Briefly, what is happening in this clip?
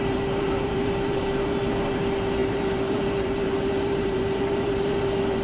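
Steady cockpit noise of a Cessna Citation XLS twin-turbofan business jet in its climb after takeoff: engine and airflow noise with a constant hum running through it.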